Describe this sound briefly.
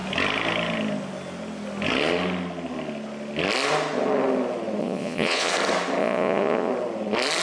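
Jaguar F-Type's 3.0-litre supercharged V6 blipped while standing, through an Fi Exhaust valved cat-back system and catless downpipe with the exhaust valve open.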